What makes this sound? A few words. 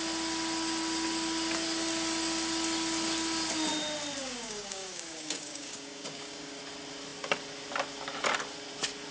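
locking pliers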